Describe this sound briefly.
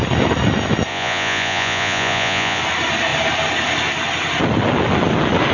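Sawmill band saw running and ripping a large slab of red meranti into boards: a loud, steady noise of motor and blade in the wood. The sound switches abruptly several times between a fuller, deeper noise and a thinner, higher hiss.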